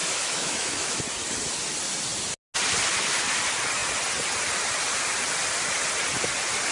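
Steady rush of the Kuang Si Falls cascade, close on a small camera's microphone. A split-second gap about two seconds in, then the rush resumes slightly brighter.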